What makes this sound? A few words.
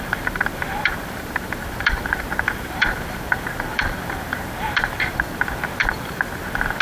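ski poles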